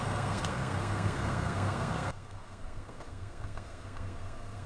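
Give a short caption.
A steady low hum of kitchen room noise.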